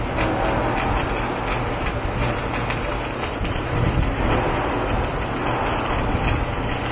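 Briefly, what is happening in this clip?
Electric arc welding inside a large-diameter steel pipe: the arc gives a steady crackling hiss, over a steady low rumble.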